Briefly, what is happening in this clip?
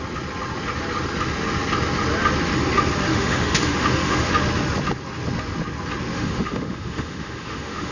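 Diesel-electric locomotive idling while standing at the head of a ballast train, a steady low rumble, heavily buffeted by wind noise on the microphone.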